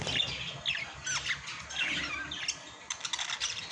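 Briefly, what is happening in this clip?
Pet budgerigars chattering: a continuous stream of short, high chirps.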